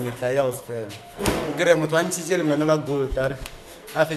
Mphahlele, South Africa - Kgagatlou Secondary School
Keleketla! Library workshop for publication at Kgagatlou Secondary school in Ga-Mphahlele. The purpose of the workshop was towards developing new content for our second publication 58 Years To The Treason Trial.